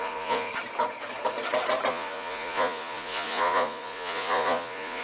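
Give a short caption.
Single-cylinder two-stroke engine of a 1918 Jelbart tractor running.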